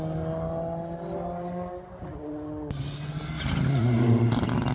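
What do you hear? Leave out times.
Rally car engine revving hard as the car accelerates through the gears, the pitch climbing steadily and dropping at each upshift.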